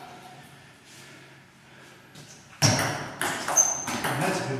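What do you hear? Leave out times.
Table tennis play: the ball clicking sharply off bats and table in quick, irregular strikes, with voices between the rallies.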